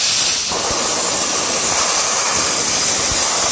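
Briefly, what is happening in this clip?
Plasma cutter torch on a CNC table cutting sheet steel.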